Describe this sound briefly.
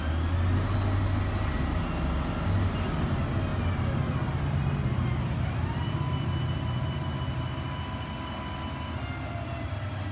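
CNC lathe turning a metal bar, the cutting tool taking a final profiling pass under coolant: a steady low hum and cutting hiss.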